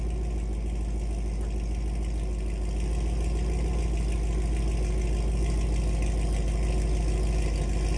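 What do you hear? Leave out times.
Supercharged LS3 V8 of a 2009 Corvette, breathing through longtube headers, a catless midpipe and Corsa Sport mufflers.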